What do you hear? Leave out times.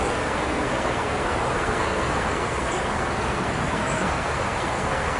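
Steady distant rumble of airport ambience with an airliner far off on the runway.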